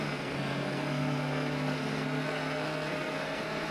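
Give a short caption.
Lada 1200 rally car's engine pulling at steady revs, heard from inside the cabin at speed, with road noise mixed in.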